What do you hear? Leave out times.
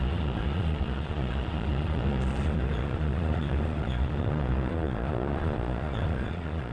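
Keikyu New 1000 series electric train running, heard from inside: steady rumble of the wheels on the rails and running gear.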